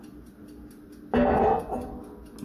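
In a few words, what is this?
spoon and saucepan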